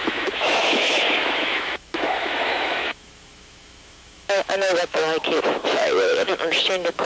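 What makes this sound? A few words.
intercom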